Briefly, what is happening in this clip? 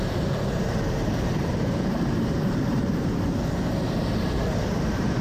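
Rescue helicopter's engines and rotor running steadily, heard from inside the cabin with the side door open.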